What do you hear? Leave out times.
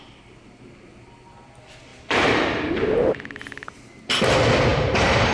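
A 60 kg barbell loaded with bumper plates thudding down onto a rubber lifting platform several times.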